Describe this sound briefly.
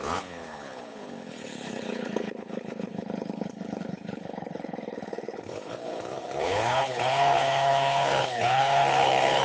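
STIHL two-stroke chainsaw felling a damar tree.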